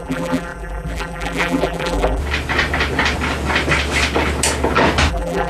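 Irregular crinkling and clicking of newspaper and a plastic tub as a boa constrictor shifts its coils while swallowing a large rabbit, with a few louder knocks in the second half, over a low steady hum.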